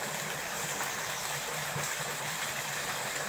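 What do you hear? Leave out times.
Water spilling through a narrow stone channel into a stream.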